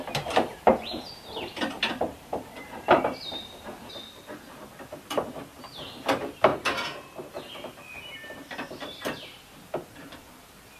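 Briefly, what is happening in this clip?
Brush-pile fire crackling over a steady low hum.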